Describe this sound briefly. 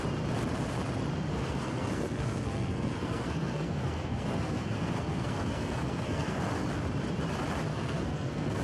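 Strong wind buffeting the microphone: a steady, heavy rushing noise that is strongest in the low end and flutters rapidly.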